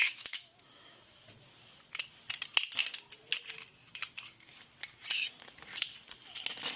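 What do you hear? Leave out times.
A stainless-steel garlic press clicking, tapping and scraping against a glass mixing bowl as garlic cloves are crushed and the pulp knocked off onto the fish. There are many short sharp clicks.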